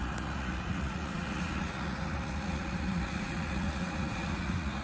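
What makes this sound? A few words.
excavator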